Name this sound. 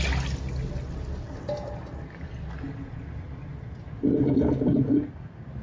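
water pouring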